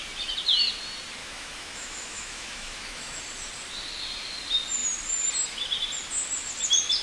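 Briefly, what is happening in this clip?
Small birds chirping and twittering in quick, high phrases over faint steady background noise.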